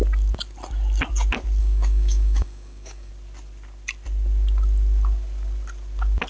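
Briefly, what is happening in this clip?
A person chewing food, with scattered short mouth clicks. Under it a deep low hum comes on and cuts out again several times.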